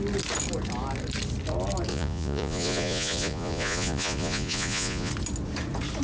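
Small metal objects jingling and clinking in irregular bursts, loudest about half a second in and again around four and five seconds, with faint voices underneath.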